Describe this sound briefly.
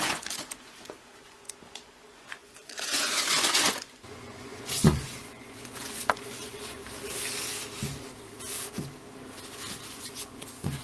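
Handling noises at a front door: sharp clicks and knocks of the door and keys, and stretches of rustling from a shopping bag being carried and set down.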